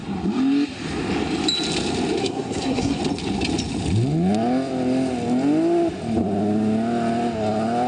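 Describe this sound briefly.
Rally car engines at full throttle, revving up hard through quick gear changes and lifting off, one car after another as they pass.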